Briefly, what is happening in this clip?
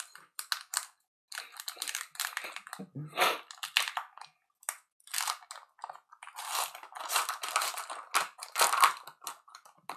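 Trading cards being handled close up.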